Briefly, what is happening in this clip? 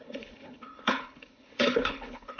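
Bamboo spatula stirring beef and vegetables in a stainless steel Instant Pot inner pot, knocking against the pot's side several times with a light metallic ring.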